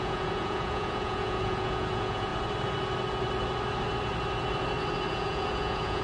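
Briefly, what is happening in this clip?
Manual metal lathe running steadily, its motor and headstock gearing giving an even hum of several constant tones.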